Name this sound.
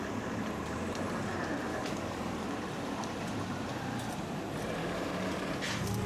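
train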